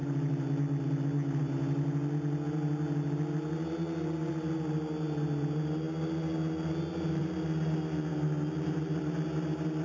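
Hobbyking X666 multirotor's electric motors and propellers running in flight, a steady hum whose pitch drifts slightly up and down as the motor speeds change.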